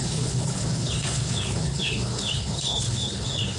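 A small bird chirping: a quick run of short falling notes, about three a second, starting a little over half a second in, over a steady low hum, with a couple of light clicks.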